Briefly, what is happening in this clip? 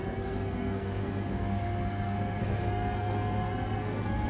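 JR E231-0 series electric train heard from inside motor car MoHa E230-18: the traction motors and inverter whine in several steady tones that climb slowly as the train gains speed, over the rumble of wheels on rail.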